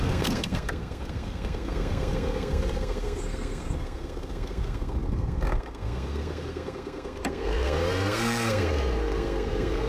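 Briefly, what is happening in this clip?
Yamaha TZR 50's small two-stroke engine heard from the helmet camera with wind noise, its pitch falling as the bike slows through a bend past an oncoming car.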